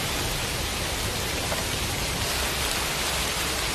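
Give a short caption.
Steady rain falling on wet pavement: an even hiss of many drops splashing, with a faint low rumble underneath.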